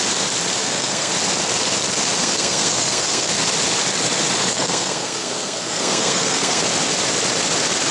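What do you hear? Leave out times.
Heavy rain pouring down on a yard and carport roof, a loud, steady hiss, with runoff sheeting off the roof edge.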